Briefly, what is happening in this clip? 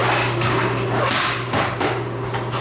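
Metal hand tools clattering and clinking while being rummaged through.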